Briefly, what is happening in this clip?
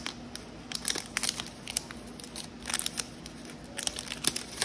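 Foil wrapper of a Panini Prizm basketball card pack crinkling and tearing as it is ripped open by hand, in several bursts of crackles.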